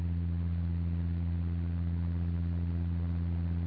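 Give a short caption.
Airliner cabin noise in cruise, heard inside the cabin: a loud, steady low hum with several steady tones stacked above it over an even hiss.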